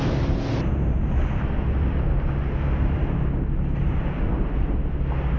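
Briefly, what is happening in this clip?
Motorboat running at speed through the sea, its engine droning under the rush of water and spray off the hull, with heavy wind buffeting the microphone.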